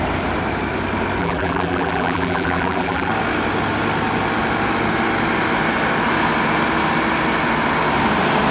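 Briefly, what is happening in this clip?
Diesel excavator and dump truck engines running, idling and working, with no speech.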